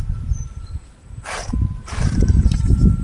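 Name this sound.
wind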